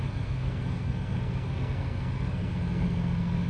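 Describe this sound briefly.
Diesel railcar engine running under way, heard from the front of the train.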